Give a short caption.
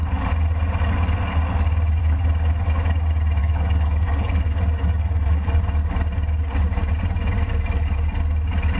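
Motorcycle engine running with a steady deep drone while the bike rides along a street, mixed with wind and road noise, as it slows and turns in to stop.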